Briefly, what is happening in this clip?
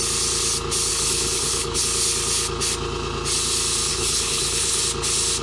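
Airbrush spraying paint: a steady hiss of air broken by many short pauses between passes, over a steady low hum.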